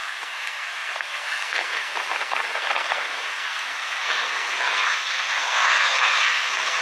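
Cessna 182 single-engine propeller plane climbing out at takeoff power. Its engine and propeller sound grows louder as it passes close by, with a steady hum of tones coming through in the second half.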